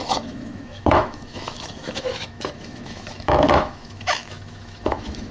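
Trading-card packaging and cards handled on a table: light clicks and scrapes with two sharper knocks, about a second and a half and three and a half seconds in.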